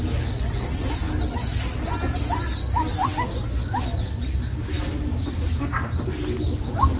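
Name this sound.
bird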